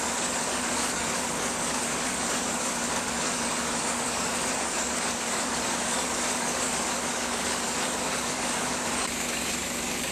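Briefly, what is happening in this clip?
Tractor-driven paddy thresher running at full working speed, its threshing drum and cleaning fans going under the drone of the driving tractor's engine, a steady loud machine noise as straw is fed in and blown out.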